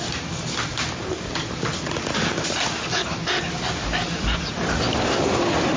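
Black golden retriever mix puppy panting in quick, short breaths, about two or three a second.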